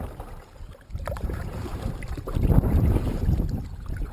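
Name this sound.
wind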